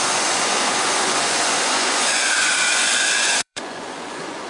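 Plasma cutting torch on a CNC gantry cutting table, giving a loud steady hiss of gas and arc. About two seconds in it grows louder with a higher whine. Near the end it breaks off abruptly and resumes as a quieter steady hiss.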